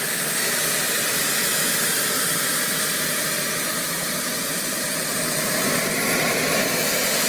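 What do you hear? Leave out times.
Twin model jet turbines of an RC F-14 running on the ground: a steady high-pitched whine over jet hiss.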